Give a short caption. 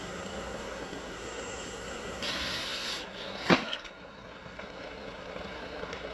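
Tractor diesel engine running steadily while driving a tractor-mounted hydraulic post driver.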